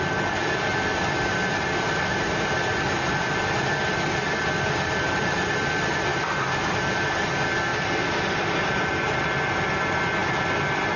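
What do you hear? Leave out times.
6LN-120 rice huller running steadily while milling, a loud even mechanical rush with a steady high whine over it.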